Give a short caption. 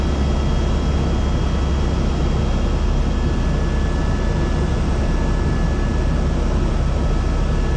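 Helicopter in flight: a loud, steady drone of engine and rotor with a heavy low rumble and a few faint steady whining tones over it.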